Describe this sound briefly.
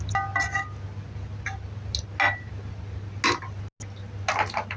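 A metal spoon clinking and scraping against a dark metal pot and a round metal serving tray as stew is spooned out.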